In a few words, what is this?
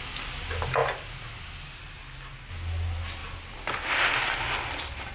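cookies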